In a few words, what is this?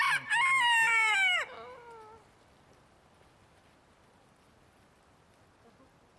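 rooster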